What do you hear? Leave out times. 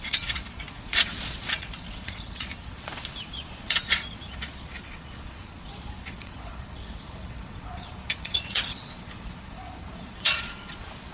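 Metal bird-feeding-station hook arms clinking and knocking against the steel pole as they are fitted on, in scattered light clicks.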